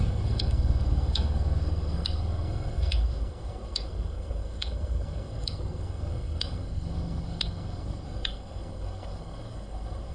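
About ten sharp clicks, evenly spaced a little under a second apart, stopping near the end, over a low hum.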